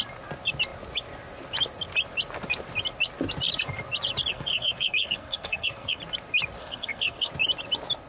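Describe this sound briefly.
A brood of week-old chicks peeping constantly, many short high peeps overlapping.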